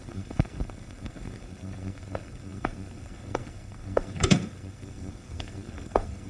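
Footsteps of hard-soled shoes on a marble floor, about one every half second, with one louder knock about four and a half seconds in, over a faint low hum.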